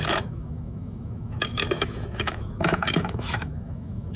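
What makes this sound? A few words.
plastic toys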